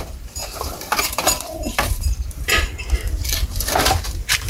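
Irregular light clicks and knocks, a few each second, over a low rumble.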